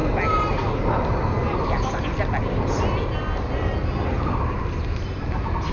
BiHu Park, Taipei City - in the Park
Elderly voice chat, Birdsong, Frogs sound, Aircraft flying through